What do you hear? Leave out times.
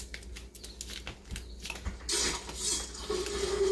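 Adhesive craft vinyl being peeled and crinkled off its backing sheet during weeding.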